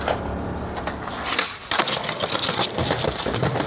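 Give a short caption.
Skateboard wheels rolling over pavement.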